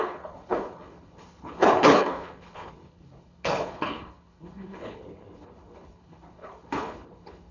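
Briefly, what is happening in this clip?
About five knocks and bangs from someone moving about out of sight, each short and sudden.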